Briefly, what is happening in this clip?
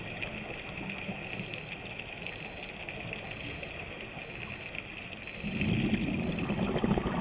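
A scuba diver breathing through a regulator, heard underwater.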